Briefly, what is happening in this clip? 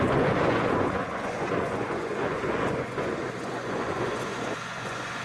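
Blizzard wind noise and snowplow engines.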